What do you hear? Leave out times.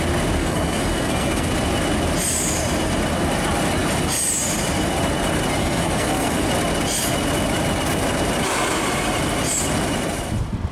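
British Rail Class 50 diesel locomotive's English Electric 16-cylinder engine running loud as it moves slowly along the platform, with a steady high whine and scattered clicks.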